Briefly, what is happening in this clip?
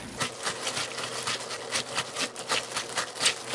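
Disposable plastic gloves crinkling as hands toss and knead seasoned cutleaf coneflower greens in a stainless steel bowl: a quick, continuous rustle with a few sharper knocks against the bowl.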